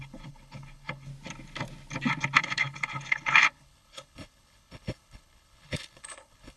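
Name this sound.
aerosol spray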